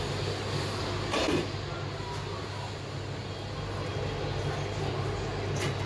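A short, sharp double clatter of cookware about one and a half seconds in, over a steady low hum. Then a wooden spatula stirs the thick rice dumplings in the pan.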